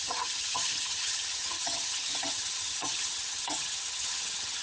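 Chopped celery, bell pepper and red onion sizzling in olive oil in a nonstick pan on low heat, with a steady hiss. A wooden spatula stirs them, making several short scrapes and taps against the pan.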